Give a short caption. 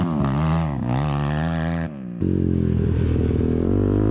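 Yamaha YFZ 450 sport quad's single-cylinder four-stroke engine revving up and down over and over under hard riding, its pitch rising and falling with the throttle. The sound breaks off abruptly a few times.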